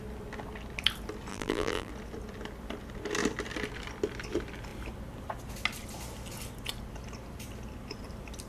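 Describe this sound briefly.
Close-miked eating of kaya toast: crisp buttered toast being bitten into and chewed, with crunching and small wet mouth clicks.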